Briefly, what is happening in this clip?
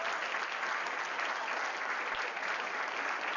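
Audience applauding: many hands clapping together in a dense, steady patter that carries on without a break.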